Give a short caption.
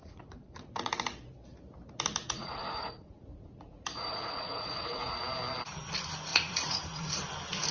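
Small plastic clicks and rattles from handling a plastic cable tie at a cordless drill's trigger.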